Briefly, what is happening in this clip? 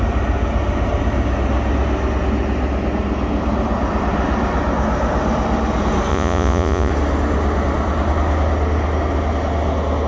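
InterCity 125 (HST) Class 43 diesel power car passing close by, a loud, steady diesel rumble with heavy low-end drone.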